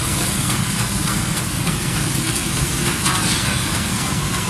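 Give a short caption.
A vehicle engine idling steadily with a low hum.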